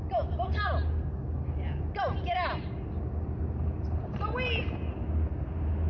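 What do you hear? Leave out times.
A handler's short shouted calls to a dog running an agility course, scattered through the run over a steady low rumble.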